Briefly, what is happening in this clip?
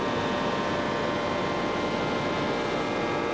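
A 1250-ton hydraulic open-die forging press running: a loud, steady machine drone with a constant hum that holds without change.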